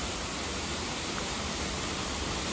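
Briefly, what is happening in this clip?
Waterfall pouring in several streams over a rock ledge into a pool: a steady, unbroken rush of falling water.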